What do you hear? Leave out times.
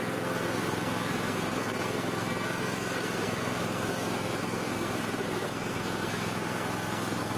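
Husqvarna TS 248XD garden tractor's 23-horsepower engine running steadily as the tractor is driven.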